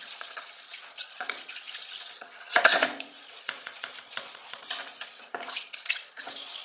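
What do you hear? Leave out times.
Iron scissors being washed in a sink: a brush scrubbing and water splashing in irregular stretches, with the metal clinking and knocking against the basin now and then.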